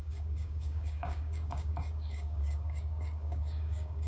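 Wooden modelling tool scraping and rubbing soft grogged stoneware clay while blending the seam at the base of a slab-built cup, with a few light clicks about a second in, over a steady low hum.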